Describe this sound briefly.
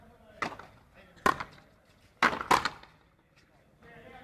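Frontenis play.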